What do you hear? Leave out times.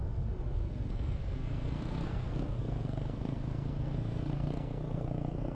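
Car engine and road noise as the car slows for a traffic light.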